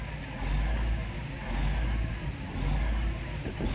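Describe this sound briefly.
TransPennine Express Class 68 diesel locomotive approaching.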